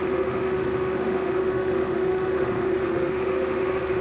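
Manual metal lathe running steadily with a constant whine, while an indexable-insert turning tool takes a roughing cut along a taper, fed by hand through the compound rest.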